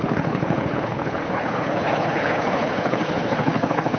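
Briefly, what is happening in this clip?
Vertol tandem-rotor heavy-lift helicopter carrying a slung log, its rotors beating in a steady, rapid chop.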